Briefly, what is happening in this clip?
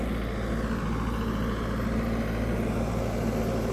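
Road traffic with a steady engine hum underneath, an unbroken low drone with the wash of passing vehicles swelling and fading over it.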